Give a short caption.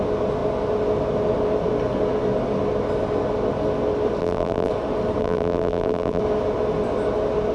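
A steady machine hum: two steady tones over a low rumble, unchanging throughout.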